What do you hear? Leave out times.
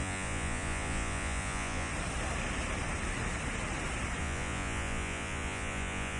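Water from a wide plaza fountain spilling over a long ledge in a steady rush.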